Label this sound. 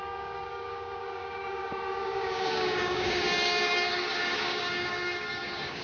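train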